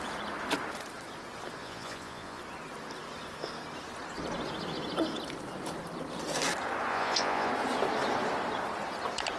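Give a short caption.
Roasted whole goat being pulled apart by hand on a foil-lined tray: moist tearing and rustling, with scattered small clicks and taps.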